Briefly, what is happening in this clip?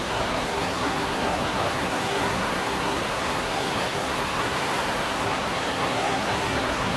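Ocean surf, a steady rushing wash of waves with no distinct breaks.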